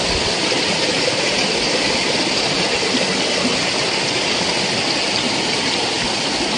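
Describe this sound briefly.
Rainwater runoff rushing down a rocky roadside channel, a steady, even rush of flowing water, with a couple of brief faint clicks.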